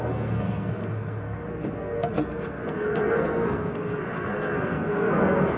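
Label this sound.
car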